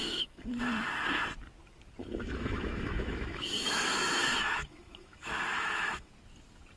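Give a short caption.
Scuba diver breathing through a regulator underwater: hissing inhalations alternating with rumbling, bubbling exhalations, several breaths in a steady rhythm.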